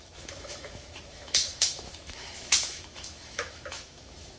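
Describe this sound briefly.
A litter of young puppies playing, with faint puppy vocal sounds.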